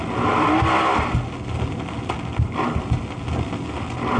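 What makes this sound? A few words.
race car engine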